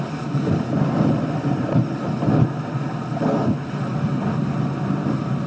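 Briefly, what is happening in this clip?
Sped-up running noise of a car being driven, heard inside the cabin: a steady engine and road rumble with rapid flutter.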